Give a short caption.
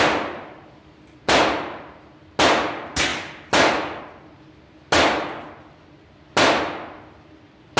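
Gunshots on an indoor firing range.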